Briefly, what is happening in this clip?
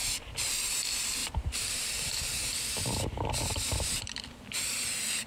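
Aerosol spray paint can spraying in a series of short hissing bursts with brief pauses between them.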